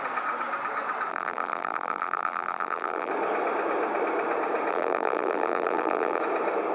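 Diesel engine sound from a sound-fitted O gauge model diesel locomotive, running steadily with a knocking beat and getting louder about halfway through.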